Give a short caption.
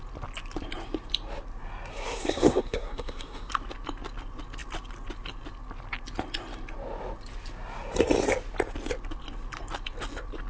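Close-miked mouth sounds of someone eating tofu and dried-shrimp soup from a spoon: wet chewing and small mouth clicks.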